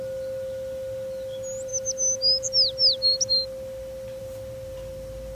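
A singing bowl ringing with one steady tone that slowly fades, a fainter higher overtone dying away first. A bird sings one quick phrase of high chirps and down-slurred whistles about one and a half seconds in.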